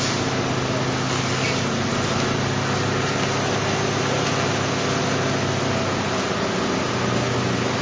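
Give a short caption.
Fire engine's engine running steadily at a constant speed, driving the pump that feeds the hoses, with voices in the background.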